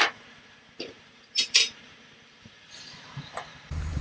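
Steel seat-mounting hardware (washers and bolts) clinking against metal seat brackets on the van's metal floor as it is set in place: a sharp clink at the start, then a few lighter clinks, two of them close together, and some faint ticks toward the end.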